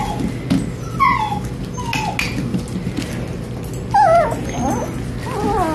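Italian Greyhound puppies whining and yipping as they play: about five short high whines, the first few falling in pitch and the last two wavering.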